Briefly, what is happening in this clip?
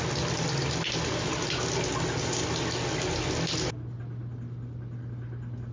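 Tap water running into a bathtub, pouring and splashing over a wrist and strap, with a few small knocks.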